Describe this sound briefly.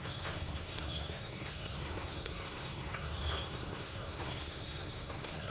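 Amazon rainforest insect chorus: a steady high-pitched drone throughout.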